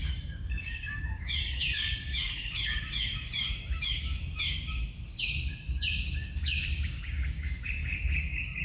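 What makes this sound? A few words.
bird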